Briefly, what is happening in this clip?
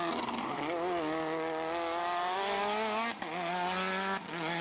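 Mitsubishi Lancer Evo 6's turbocharged four-cylinder engine driven hard on a hill-climb run, its revs repeatedly rising and falling as it accelerates, changes gear and lifts off.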